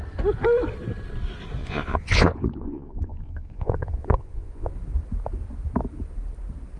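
Muffled low rumbling and sloshing of water around a submerged action camera, with scattered knocks and bumps against its housing.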